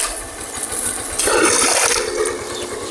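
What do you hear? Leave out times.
Shallow floodwater splashing and sloshing as a bamboo cone fish trap is worked by hand and a person wades, in four short splashes.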